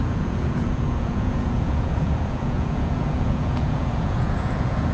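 Steady low rumble of a large indoor hall's ventilation, with a faint steady hum through it.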